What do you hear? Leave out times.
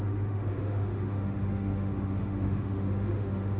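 Diesel engine of an International 9300 truck running with a steady, deep note.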